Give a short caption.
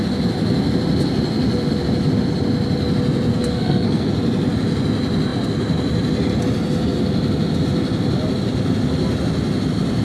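Steady cabin noise of an Airbus A330-900neo descending on approach, heard from a window seat: an even, low roar of airflow and its Rolls-Royce Trent 7000 engines, with a faint steady high whine above it.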